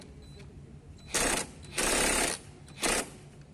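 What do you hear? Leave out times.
Cordless impact wrench hammering on the scooter's front drive-pulley nut in three short bursts.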